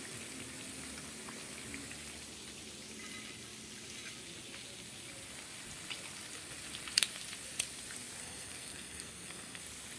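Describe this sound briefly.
Hot oil sizzling steadily around whole Indian mackerel (ikan kembung) frying in a pan. A few sharp clicks of metal tongs against the pan can be heard.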